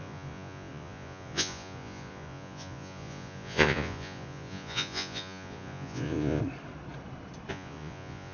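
A handful of separate sharp clicks and taps of small plastic parts and hand tools on a workbench cutting mat, the loudest about four seconds in, with a short soft rustle a little after six seconds.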